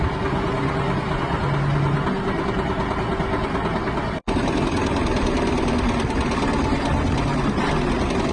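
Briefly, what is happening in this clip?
Tractor engine running steadily under the rear-mounted flail mower, with a steady hum through the engine noise.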